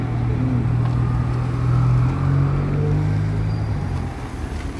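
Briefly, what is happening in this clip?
A road vehicle's engine running close by.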